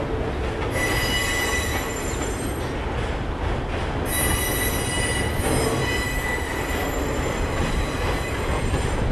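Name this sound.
freight train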